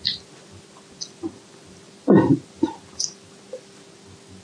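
Eating mouth sounds: scattered soft clicks and smacks of chewing, with one short throat sound about two and a half seconds in.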